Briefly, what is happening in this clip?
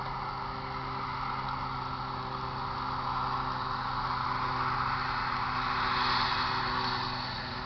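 Distant vehicle noise over a steady low hum.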